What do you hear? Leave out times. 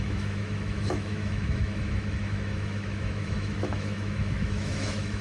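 A kitchen knife cutting limes on a wooden chopping block, giving about half a dozen short, sharp knocks at uneven intervals.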